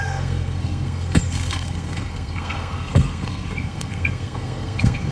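An iron digging bar stabbed down into hard soil to loosen it around purple yam tubers: three sharp strikes about two seconds apart, the middle one the loudest.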